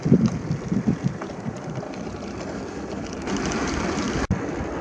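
Wind buffeting the microphone in gusts. About three and a half seconds in, a steady hiss of wind and bicycle tyres on asphalt takes over as the bike rolls along the road, cutting out for an instant about a second later.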